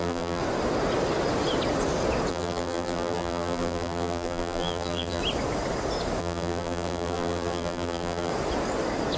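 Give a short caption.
Open-air field ambience: a steady rushing noise.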